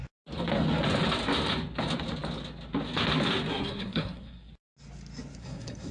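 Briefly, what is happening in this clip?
Clanks, clicks and knocks of metal being handled while a propane camp stove is set up: a propane cylinder fitted to the stove's regulator and a skillet set on the burner grate. The sound comes in several short pieces with abrupt cuts between them.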